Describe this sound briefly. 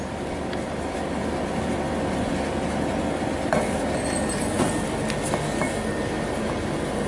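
A metal spoon clinking now and then against a glass jar and bowls as rolled oats and curd are spooned into the jar, a few sharp taps scattered among scraping. A steady background hum runs underneath and is the loudest thing throughout.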